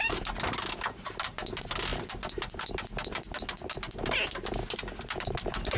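Table tennis ball clicking back and forth between paddles and the table in a fast rally: a dense run of sharp clicks, several a second.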